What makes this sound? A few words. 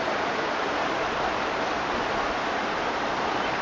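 stream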